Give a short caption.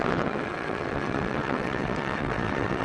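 Onboard sound of a kart driving on a wet track: its engine rising and falling in pitch as it speeds up and slows for corners, under heavy wind noise on the microphone.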